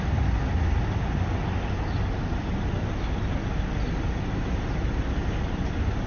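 Steady low rumble of road traffic, with no train passing.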